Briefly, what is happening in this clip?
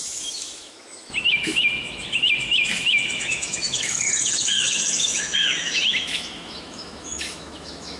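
Small birds chirping and calling in quick, overlapping twitters, with soft scraping of damp sand under a small hand trowel.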